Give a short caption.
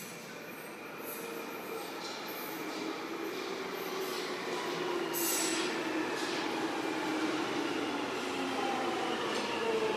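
London Underground 1996 Tube Stock train pulling out, its traction motors whining up in pitch over loud wheel and rail noise with a few sharp clicks.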